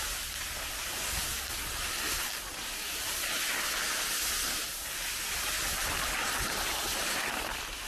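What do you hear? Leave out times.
Skis scraping over packed, groomed snow through a run of turns, the noise swelling and fading with each turn, over a steady low rumble of wind on the camera's microphone.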